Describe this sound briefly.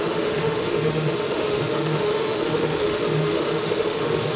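Horizontal milling machine running: a steady mechanical drone from its motor and gear drive.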